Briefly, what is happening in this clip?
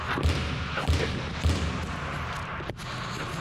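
Basketball bouncing on a hardwood gym floor in a run of dribbles, each bounce a sharp knock that echoes in the hall.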